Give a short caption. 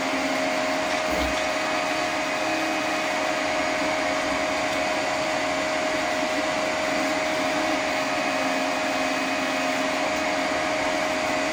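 Large homebuilt 3D printer running a print: a steady whir of fans and motors with a few constant tones.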